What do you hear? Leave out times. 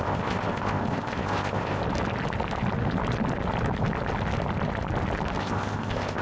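Coconut cream simmering in a pan with sliced green papaya: a steady bubbling with many small crackles and pops.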